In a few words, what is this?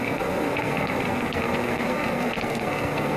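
water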